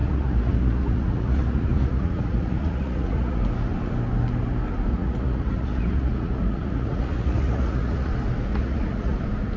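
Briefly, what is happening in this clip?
City street ambience of steady road traffic.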